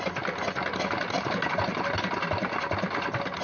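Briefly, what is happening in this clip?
Old Petter diesel engine starting up.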